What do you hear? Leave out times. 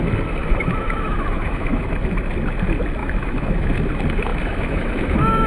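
Small waves lapping and washing over a sandy shoreline in a steady wash.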